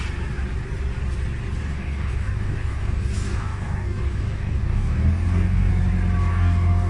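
Heavy machinery running: a steady low mechanical drone that grows louder and takes on a stronger, steady humming tone from about five seconds in.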